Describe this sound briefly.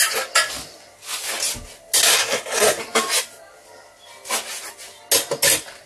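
Washing up a stainless steel pot in a kitchen sink: metal clinks, knocks and scrubbing in several short spells with quiet gaps between.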